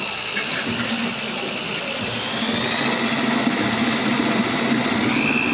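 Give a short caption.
Corded DeWalt drill spinning an aeration wand in a glass carboy of stout wort, aerating it after the yeast is pitched.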